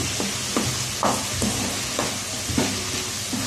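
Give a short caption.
Chopped red amaranth leaves sizzling in a metal kadai as a wooden spatula stirs them, scraping and knocking on the pan at irregular moments.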